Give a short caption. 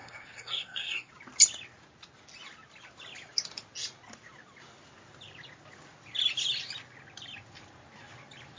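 Birds chirping in short, repeated high calls throughout, with a few sharp clicks between them.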